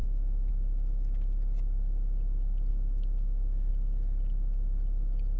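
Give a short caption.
Steady low rumble of a car's idling engine, heard from inside the cabin, with a few soft scattered clicks and crunches of fast-food fries being picked from a paper bag and chewed.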